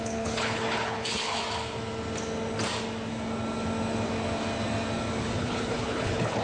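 Bumper rollforming line's bending and unloading station running: a steady machine hum, broken by a few short noisy bursts of hiss and clatter as the unloading arm and chute move and steel bumper profiles are handled.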